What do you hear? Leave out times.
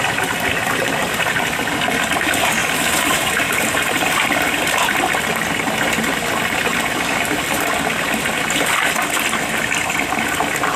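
Water pouring steadily from a pipe into a shallow pool, a continuous gushing splash.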